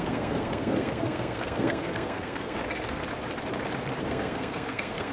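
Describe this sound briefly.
Steady rain falling, with many small drop impacts.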